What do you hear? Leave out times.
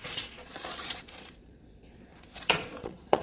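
A metal ladle and spoon mixing thick cheese sauce into cooked corkscrew pasta in a disposable aluminium foil pan: crinkling of the foil, scraping and clinks of the utensils, and squishing of the sauced pasta.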